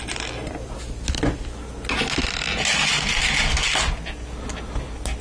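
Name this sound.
plastic parts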